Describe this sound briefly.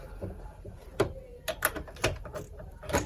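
Irregular plastic clicks, taps and rubbing as a pair of linked Lian Li SL120 fans is handled and pushed into place against the PC case and its cables.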